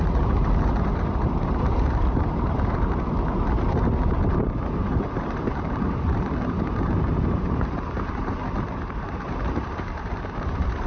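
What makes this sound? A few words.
train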